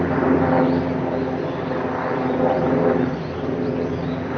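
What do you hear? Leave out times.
Steady engine drone made of several steady tones, swelling and fading.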